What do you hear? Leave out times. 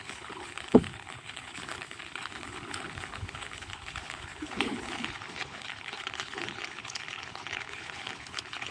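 Wooden boat pushed through thick water hyacinth: a steady rustle and patter of leaves and water along the hull.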